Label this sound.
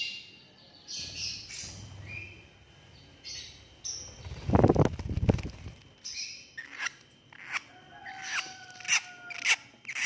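lovebird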